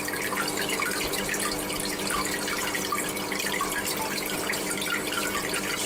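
Water trickling and dripping into an aquarium: a continuous patter of small, irregular splashes, over a steady low hum.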